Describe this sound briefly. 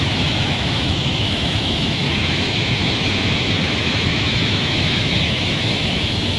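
Waterfall's rushing water, a loud steady noise.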